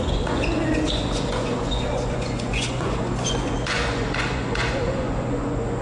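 A doubles tennis point on a hard court: the ball is struck by rackets with sharp pops about a second apart, starting with the serve, mixed with short high squeaks of tennis shoes on the court. A steady low hum runs underneath.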